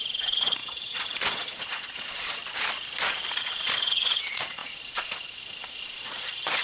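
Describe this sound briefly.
Insects trilling steadily in the forest, some in repeated bursts.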